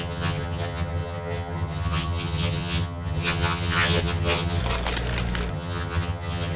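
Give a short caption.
Foil trading-card pack wrappers crinkling and tearing as packs are handled and ripped open.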